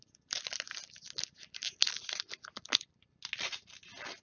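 A Pokémon booster pack's foil wrapper being torn open and crinkled by hand: a run of quick rips and crackles for about two and a half seconds, then another shorter burst of crinkling about a second later.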